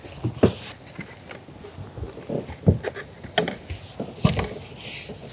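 A scrub-pad applicator is worked in a plastic bucket of EPDM tape primer, with a few light knocks and taps. In the second half comes a scratchy, rasping rub as the primer is scrubbed onto the EPDM rubber sheet.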